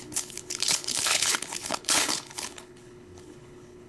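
Foil wrapper of a Topps Finest Flashback baseball card pack crinkling as it is torn open and the cards are pulled out. The crinkling stops about three seconds in.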